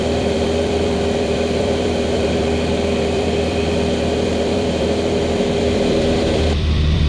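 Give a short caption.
Single-engine piston airplane in flight, its engine and propeller droning steadily as heard on board.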